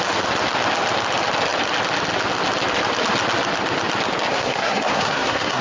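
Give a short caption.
Truck-mounted multi-barrel anti-aircraft gun firing one long, continuous burst.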